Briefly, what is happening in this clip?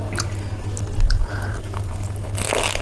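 Close-miked biting and crunching chews of a leaf wrap filled with Wai Wai noodle chatpate.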